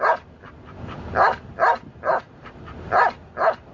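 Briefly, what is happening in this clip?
Belgian Malinois 'singing'.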